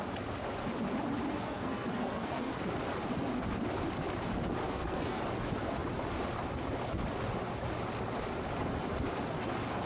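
Wind buffeting the microphone over open water: a steady rushing noise with occasional low gusts, and water sounds beneath it.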